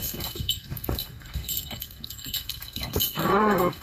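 Two dogs play-fighting on a hardwood floor, a small Yorkshire terrier mix and a German Shepherd: scattered clicks and knocks of scuffling, then one drawn-out dog call that rises and falls in pitch near the end.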